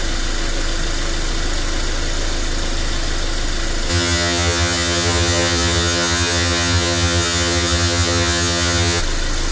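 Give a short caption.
An engine idling steadily, a low even hum that does not change.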